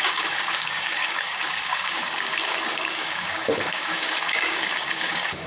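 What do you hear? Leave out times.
Poha vadas deep-frying in hot oil in a kadai, sizzling steadily.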